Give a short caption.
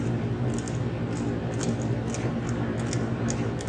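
Quill pen's metal nib scratching on glass in short, irregular strokes while drawing fine lines of black enamel paste, with a steady low hum underneath.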